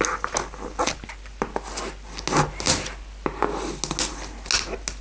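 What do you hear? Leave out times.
Thin plastic shrink wrap crinkling and tearing as it is cut with scissors and peeled off a cardboard box, with scattered sharp clicks.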